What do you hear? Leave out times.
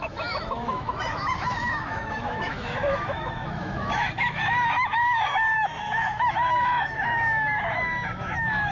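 Many roosters crowing over one another, one call starting as another ends, with no break.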